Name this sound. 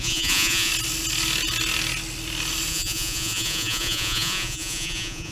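lathe sanding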